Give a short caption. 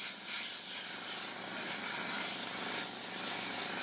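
Sandblaster nozzle blasting with compressed air, a steady loud hiss of air and abrasive.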